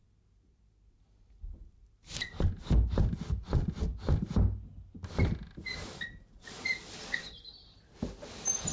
Sash Window Open and Close
Sash window, mulitple opens and closes, some rattling of the frame and squeaking of the wood.
Window, House